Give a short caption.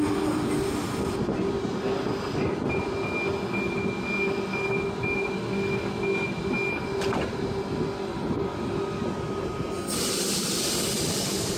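Double-deck electric passenger train running at the platform.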